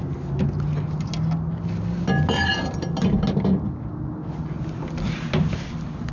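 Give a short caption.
Microwave oven door being opened and handled, with scattered knocks and clunks.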